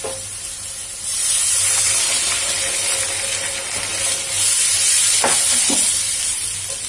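Water added to masala frying in oil in a red non-stick pan: the sizzle jumps louder about half a second in and keeps going while a wooden spatula stirs, knocking against the pan a few times.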